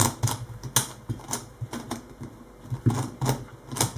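QiYi QiHeng S Megaminx being scrambled by hand. Its plastic faces are turned quickly, giving an irregular run of sharp clicks and clacks, a few a second.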